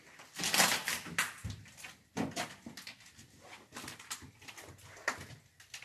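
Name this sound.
scraping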